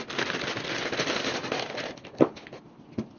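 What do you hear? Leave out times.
Clear plastic packaging bags crinkling and rustling as they are handled and opened, with scattered clicks and knocks of small items and the box being set down on a table.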